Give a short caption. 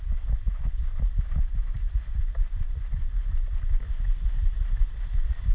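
Rapid, uneven low thudding from a GoPro camera strapped to a moving dog's back, jolted with every step, over faint outdoor background noise.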